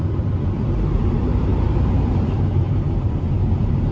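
Mercedes-Benz tour bus's diesel engine running with a steady low rumble as the bus drives slowly up the ramp into a ferry's bow door, getting a little louder toward the end.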